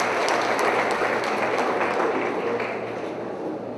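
Audience applauding: a dense patter of many hands clapping, easing off over the last second.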